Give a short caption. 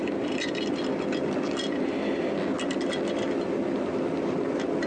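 Light metallic clinks and rattles of a steel roller chain, the oil pump chain, being worked off the crankshaft sprocket of a Honda CBR1000F engine.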